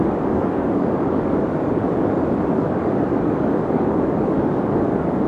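Steady deep white noise for sleep: an even, muffled rush weighted toward the low end with little high hiss, unchanging throughout.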